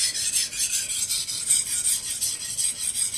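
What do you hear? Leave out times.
Aogami Super steel knife blade being stroked back and forth on a wet Imanishi Arashiyama #1000 whetstone, a rapid, steady scraping rasp of steel on stone.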